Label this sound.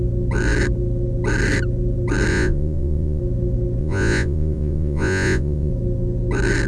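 barn owl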